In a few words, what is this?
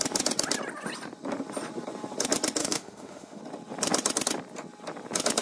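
nail gun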